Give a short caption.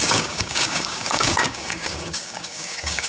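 Glass nail polish bottles being handled and set down in a cardboard box.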